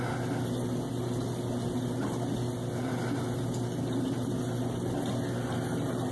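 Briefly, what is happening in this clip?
A steady low mechanical hum.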